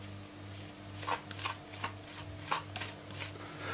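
A few light scrapes and clicks of a spatula and fingers against a mixing bowl as cake batter is poured and scraped into a ring tin, over a steady low hum.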